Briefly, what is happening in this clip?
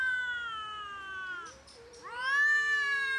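Two cats yowling at each other in a face-off: several long, drawn-out wails that waver up and down in pitch, one after another. This is the threat caterwauling of a cat standoff.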